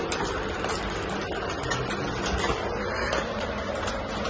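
A Chihuahua's claws clicking irregularly on a tiled floor as it scampers about, over low room noise.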